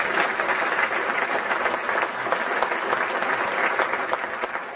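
Audience applauding: many hands clapping steadily, easing off a little near the end.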